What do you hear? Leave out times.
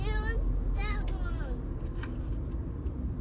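Steady low road and engine rumble inside a moving car.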